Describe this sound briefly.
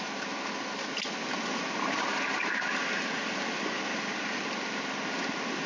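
Steady road and engine noise heard inside a vehicle's cab at highway speed.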